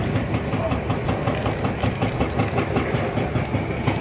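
Dry bushes burning, with dense, irregular crackling over a low rumble.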